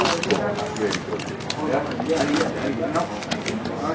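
Indistinct voices talking, with frequent short clicks and rustles from trading cards and booster packs being handled and flicked through.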